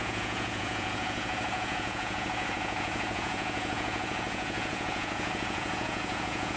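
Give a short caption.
Band sawmill running steadily with no change in load, a constant machine drone holding several steady tones.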